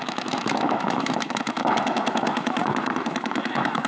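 Paintball markers firing fast strings of shots during a game, a rapid, rattling run of pops that goes on without a break.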